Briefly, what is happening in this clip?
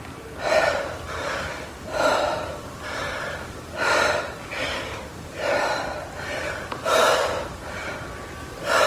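A woman breathing hard and rhythmically while doing weighted squat-and-twist reps.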